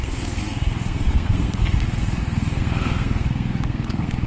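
A small engine running steadily with an even, rapid pulse, with a few faint light clicks over it.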